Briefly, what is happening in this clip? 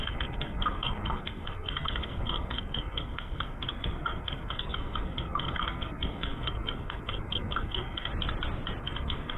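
Metal spoon beating raw eggs in a glass bowl.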